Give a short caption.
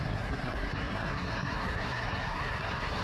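Railroad speeders' small engines running with a rapid, popping exhaust beat as the cars pass on the track.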